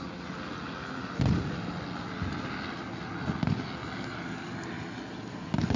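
Aerial fireworks shells bursting: a loud bang about one and a half seconds in, another a little past halfway, then two bangs in quick succession near the end, over steady background noise.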